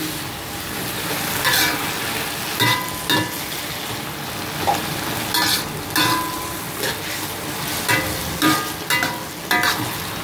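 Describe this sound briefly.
Leafy greens sizzling in a hot wok while a metal spatula stirs them, clanking and scraping against the pan.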